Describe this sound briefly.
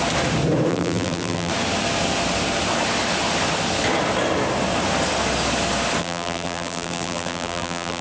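Apple washing machine running: water churning and bubbling hard in its stainless-steel tank, a steady rushing noise like heavy rain.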